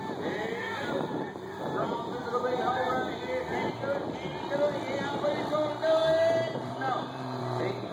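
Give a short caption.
Onlookers' voices and shouts over a pickup truck's engine running hard under load as it ploughs through a mud bog pit.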